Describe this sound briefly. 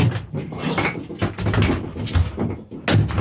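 Two dogs play-fighting: scuffling, with paws scrabbling and bodies bumping on the floor in a run of irregular knocks and thumps.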